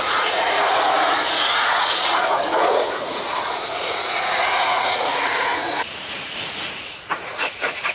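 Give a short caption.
Garden hose spray nozzle spraying water hard onto the underside of a lawn mower deck and blade, a loud, steady hiss of water hitting the deck.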